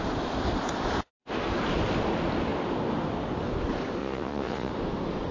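Ocean surf washing and breaking around the wader's legs, with wind buffeting the microphone; the sound cuts out completely for a moment about a second in.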